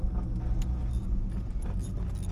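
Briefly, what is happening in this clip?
Bobcat skid steer's diesel engine idling steadily, with scattered light metallic clinks and clicks from hand work on the engine.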